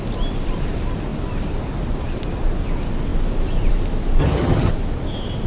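Steady low outdoor rumble with a few faint, high, small-bird chirps, and a brief whistle and trill about three and a half to four and a half seconds in.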